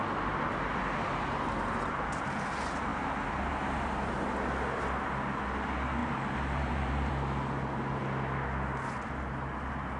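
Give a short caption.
Steady road traffic passing on a main road, mostly an even rush of tyre and engine noise.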